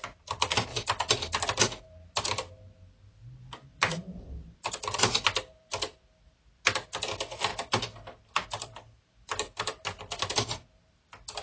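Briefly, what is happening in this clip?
Typing on the NASCOM 1 computer's keyboard as a short BASIC program is entered: runs of quick keystrokes broken by short pauses.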